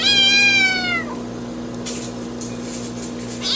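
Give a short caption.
Orange tabby kitten meowing over and over.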